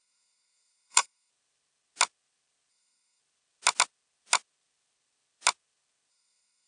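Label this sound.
mouse click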